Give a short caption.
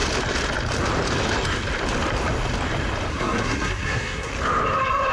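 Wind buffeting a handlebar-mounted action camera, with knobby mountain-bike tyres rolling over dirt and rock and the bike rattling on a fast downhill.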